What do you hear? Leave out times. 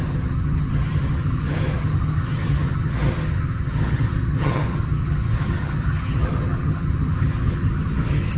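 Steady high-pitched insect chorus over a constant low rumble.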